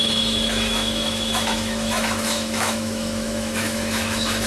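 Scissors cutting open a cardboard shipping package: a few scattered snips and scrapes over a steady low hum.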